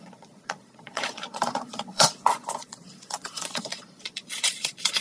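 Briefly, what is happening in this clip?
Clear plastic photocard sleeve pages rustling and crinkling in short, irregular rustles as they are handled and put into a ring binder.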